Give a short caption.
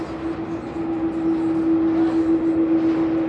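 Airbus A330-300 jet engines running at taxi idle.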